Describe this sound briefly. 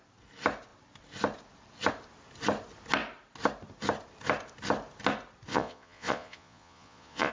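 A cleaver-style chef's knife cutting stacked raw potato slices into thin strips on a wooden cutting board.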